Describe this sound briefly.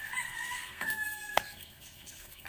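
Chickens calling: four drawn-out, crow-like calls, with a few sharp knocks between them and a low steady hum underneath.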